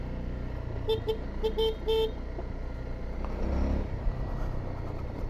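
Honda CRF250 Rally's single-cylinder engine running steadily at low speed, with a horn giving a quick series of about five short toots between a half and two seconds in.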